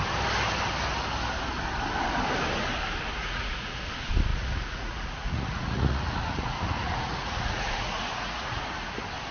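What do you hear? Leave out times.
Cars passing on a rain-soaked road, their tyres hissing on the wet surface as each one swells up and fades away. Occasional short low thumps come through underneath.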